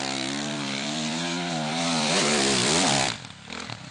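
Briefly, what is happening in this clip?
Motocross dirt bike engines revving up and down repeatedly as the bikes ride the track and jump.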